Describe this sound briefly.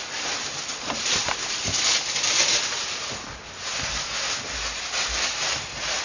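Scratchy rustling close to the microphone as a tabby kitten noses, paws and bites at a fabric toy on carpet.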